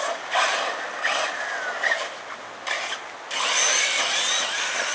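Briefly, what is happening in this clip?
Ansmann Racing Kryptonite brushless RC truggy running on a 3S LiPo.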